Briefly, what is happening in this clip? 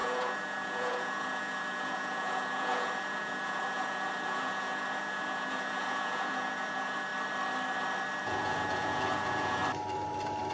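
Home-built Gingery milling machine running.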